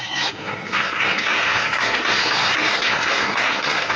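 Audience applauding, with two short high-pitched whoops of cheering: one right at the start and one about two and a half seconds in.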